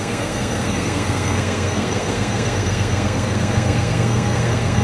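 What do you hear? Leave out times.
SB7 spirit box sweeping through radio frequencies: a steady hiss of static over a low hum, slowly getting louder.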